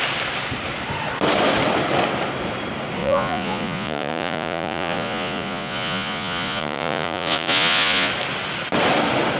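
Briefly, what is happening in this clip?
Fireworks going off.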